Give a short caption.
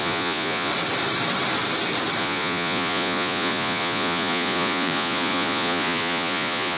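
Mung bean optical color sorter running: a steady, unchanging mechanical noise with a strong high hiss, as mung beans stream down its chutes.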